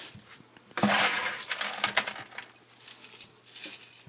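Dry grape stems, shells and pits crunching, rustling and clinking as hands pack them down into a metal paint can, with a louder stretch of crunching about a second in.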